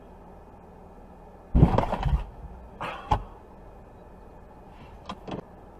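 A collision heard from inside a stopped car: a loud crunching impact about one and a half seconds in, a smaller knock about a second later, and a couple of faint clicks near the end, over the steady hum of the car's cabin.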